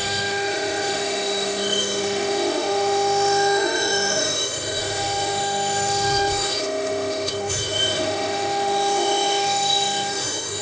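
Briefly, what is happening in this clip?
CNC router spindle whining steadily as its bit mills wood, with a vacuum hose held at the bit sucking up the chips.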